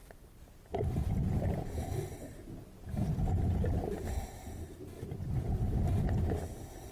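Scuba diver breathing through a regulator underwater: three bursts of low rumbling exhaled bubbles, the first starting abruptly about a second in.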